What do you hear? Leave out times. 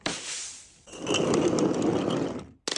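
A string of separate drops with abrupt cuts between them: glass bottles and jars crashing and shattering on paving stones and on a board of nails, and a filled balloon bursting. Most are short sudden crashes.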